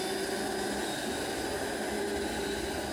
Sound effects > Vehicles
tram sunny 02
motor, sunny, tram